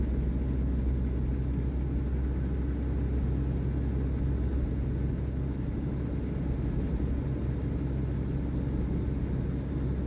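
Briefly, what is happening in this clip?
Semi truck's diesel engine running steadily at highway cruise.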